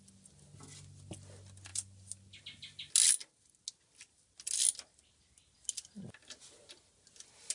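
Socket ratchet clicking as the bolts of an automatic transmission's oil pan are run in, with sharp metal clicks and clinks of tools and bolts; the two loudest are brief ratcheting bursts about three and four and a half seconds in. A steady low hum stops a little over two and a half seconds in.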